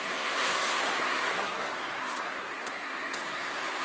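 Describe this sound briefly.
Road traffic passing close by on a city street.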